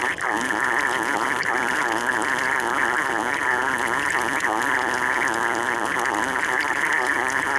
Bracquemont, France - Bubbles on the beach
Recording of a small hole making bubbles on the beach ground, during low tide. A quite strange sound !